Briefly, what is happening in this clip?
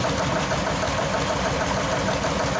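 Vintage single-cylinder stationary engines with large flywheels running steadily.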